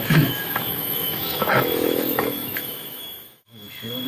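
Footsteps and rustling as a person walks on a tiled floor carrying a rolled mat, a few soft knocks over a steady faint high tone. The sound drops out briefly near the end.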